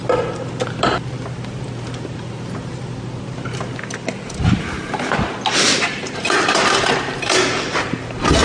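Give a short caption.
Clicks and knocks of hands and tools on the quad.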